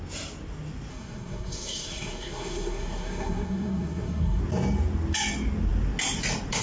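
Water heating to the boil in a pot on a butane gas burner, bubbling with a steady low rumble. Four sharp knocks of kitchenware come in the last few seconds, the first the loudest.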